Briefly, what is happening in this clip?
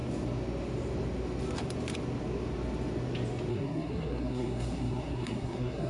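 Steady low hum and rumble of supermarket refrigerated display cases, with a few faint scattered clicks.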